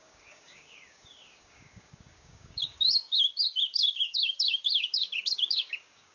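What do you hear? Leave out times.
A caged male ultramarine grosbeak (azulão) sings a few soft notes.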